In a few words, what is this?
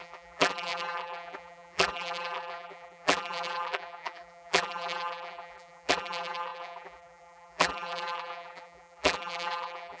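pistol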